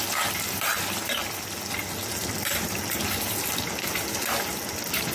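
Chopped tomatoes and whole spices sizzling steadily in hot oil in a metal pot, as a metal spoon stirs them, scraping and knocking against the pot a few times.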